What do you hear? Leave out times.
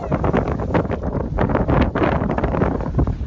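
Heavy wind buffeting the microphone over a vehicle's engine rumble, with rough knocks and rattles throughout.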